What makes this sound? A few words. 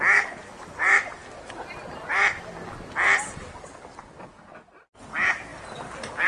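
duck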